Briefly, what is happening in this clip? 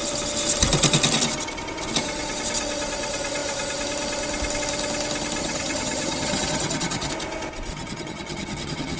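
Mini lathe running, its cutting tool facing the stainless steel face of an electromagnet.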